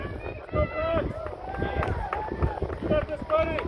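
Spectators' voices calling out at a running race, in several short shouts, over a low outdoor rumble.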